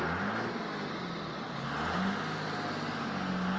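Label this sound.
diesel engine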